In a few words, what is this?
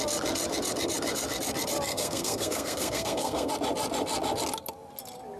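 hacksaw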